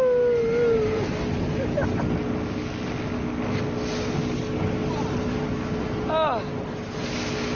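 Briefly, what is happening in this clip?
Towing motorboat's engine running steadily under a rush of wind and water spray on the phone's microphone, with a few shouts from the riders.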